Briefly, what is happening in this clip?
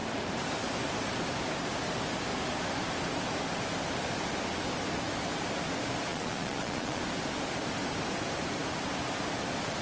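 Water rushing over small waterfalls and cascades, a loud, steady noise of falling and tumbling water.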